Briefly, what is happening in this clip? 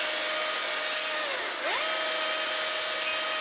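Stihl chainsaw cutting into a wooden block held in a vise, running at a steady high whine.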